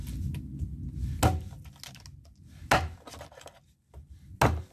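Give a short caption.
A meat cleaver chopping a village chicken into pieces: four heavy, single chops at uneven intervals, with small handling clicks between them.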